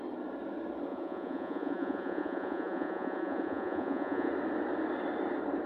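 Vehicle driving noise, a steady rush of road and engine sound. It grows slowly louder over several seconds and eases off near the end.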